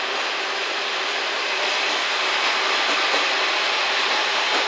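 Two-car KiHa 47 diesel railcar set (JNR KiHa 40 series) pulling out and running past: a steady rushing mix of diesel engine and wheels on the rails, growing slightly louder about two seconds in.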